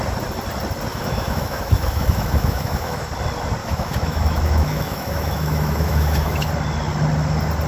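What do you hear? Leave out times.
Outdoor ambience.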